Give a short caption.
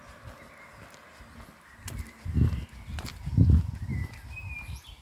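Outdoor ambience on a walk: irregular low thumps and rumble on a handheld phone microphone as it is carried along.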